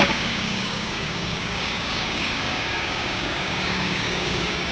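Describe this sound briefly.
Steady road-traffic noise.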